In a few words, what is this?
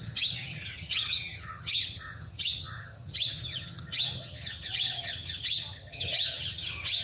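birds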